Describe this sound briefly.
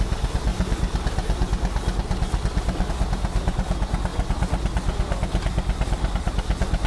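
An engine running steadily with a rapid, even beat of strong low pulses.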